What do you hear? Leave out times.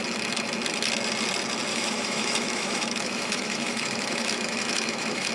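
Metal lathe running slowly in back gear during a thread-cutting pass.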